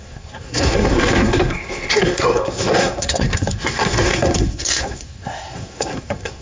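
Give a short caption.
Scrap metal parts and junk being shifted and rummaged through by hand.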